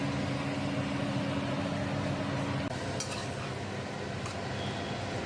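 Chopped capsicum, onion and tomato sizzling in a metal kadai while being stirred, with a few light clinks of the metal spoon against the pan in the second half. A low steady hum runs under it until about halfway, where it cuts off.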